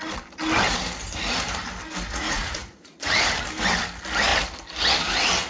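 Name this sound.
RC truck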